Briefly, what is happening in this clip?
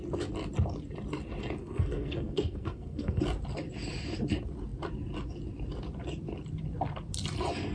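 A person chewing a mouthful of sub sandwich on a soft roll, close to the microphone: many small wet mouth clicks.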